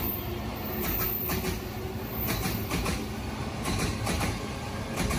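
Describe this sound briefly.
JR Keiyo Line E233-series electric commuter train running out past the platform end. Its wheels clack over rail joints in an irregular run of sharp clicks over a steady rumble, with a faint whine underneath.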